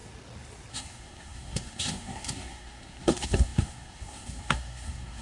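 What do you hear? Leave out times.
A kitten's claws scratching and rustling the torn fabric rim of a cat basket. The sound comes as faint scattered scrapes.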